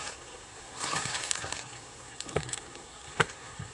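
Handling noise from a camera being picked up and moved: a rustle lasting under a second about a second in, then two sharp clicks.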